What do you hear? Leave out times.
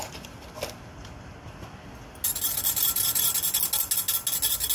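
Bursts of rapid rasping, rubbing handling noise from a small item worked in the hand.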